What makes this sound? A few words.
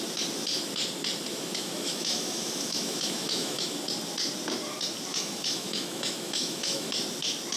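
clicks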